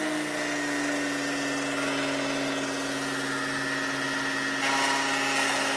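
Electric router in a router table starting up and running with a steady whine while trimming the edges of a Formica-laminated countertop; the sound gets louder and harsher about four and a half seconds in.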